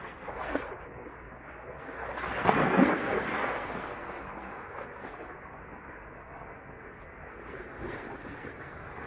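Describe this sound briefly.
Sea waves washing against shoreline rocks.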